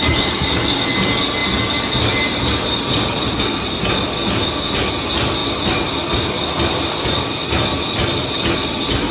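Treadmill running: the motor and belt give a steady high whine over a dense rumble, with footfalls striking the moving belt at a steady running pace.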